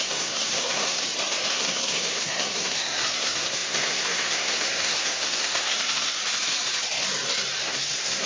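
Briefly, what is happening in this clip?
Pressure washer spraying a steady jet of water from an MP5-shaped spray gun onto a car's body and wheels, over the hum of the washer's pump. A few short trigger bursts and a brief stop come first.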